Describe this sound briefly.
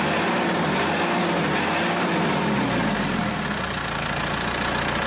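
2006 New Holland TC55DA compact tractor's diesel engine running as the tractor drives on gravel.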